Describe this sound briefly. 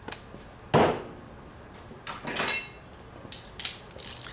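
Hand socket ratchet clicking in short strokes as new brake bracket bolts on a front spindle are tightened.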